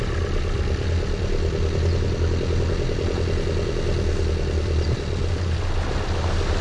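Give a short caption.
A four-wheel drive's engine running steadily at low speed as the vehicle drives a dirt track and wades through a river crossing.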